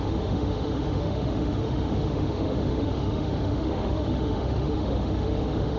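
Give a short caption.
The Nanchang CJ-6 trainer's nine-cylinder radial engine and propeller droning steadily at cruise power, heard loudly from inside the cockpit.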